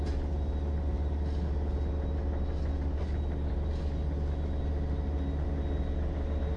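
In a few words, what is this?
excavator engine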